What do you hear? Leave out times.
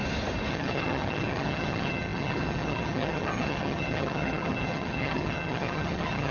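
Freight train of open-top hopper cars rolling through a level crossing: a steady clatter and rumble of steel wheels over the rail joints and crossing. A thin steady high tone runs above the rumble.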